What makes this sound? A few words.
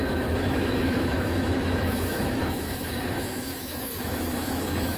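freight train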